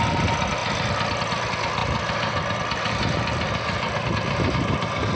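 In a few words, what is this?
scooter engine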